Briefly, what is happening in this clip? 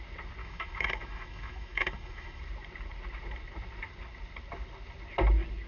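Sailing yacht under way: wind rumbling on the microphone over the rush of the boat moving through the water.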